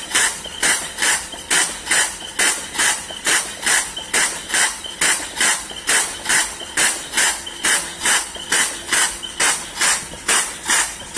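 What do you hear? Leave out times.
Compressed-air-driven diaphragm pump running, a bit noisy.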